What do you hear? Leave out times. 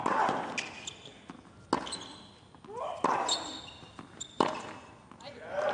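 A tennis rally on a hard court: after a near-silent moment for the service toss.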